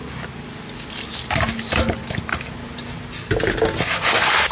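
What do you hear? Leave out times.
An aluminium basin of raw seasoned salmon fins being handled and shaken to mix in the seasoning.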